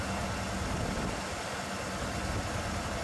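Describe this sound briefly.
A 1977 Chevrolet K5 Blazer's V8 idles steadily while still warming up from a cold start.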